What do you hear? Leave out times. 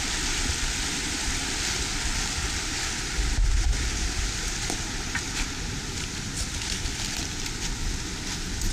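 Small rocky creek rushing over rapids, a steady even hiss of water.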